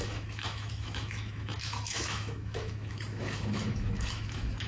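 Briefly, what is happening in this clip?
Two people crunching and chewing fuchka (pani puri), the crisp hollow puris cracking as they are bitten, in scattered short crunches with a few sharper ones, over a steady low hum.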